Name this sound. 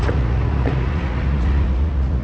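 street noise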